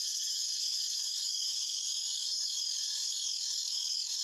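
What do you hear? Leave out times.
A dense chorus of cicadas buzzing steadily, a continuous high-pitched shrill that stays even throughout.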